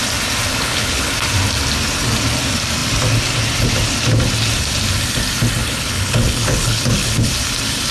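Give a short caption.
Slices of beef sizzling as they go into melted butter and oil in a stainless steel frying pan.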